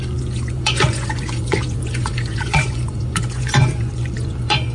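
Wooden spoon stirring chopped duck meat simmering in liquid in a pot: wet sloshing, with about seven sharp knocks of the spoon against the pot, over a steady low hum.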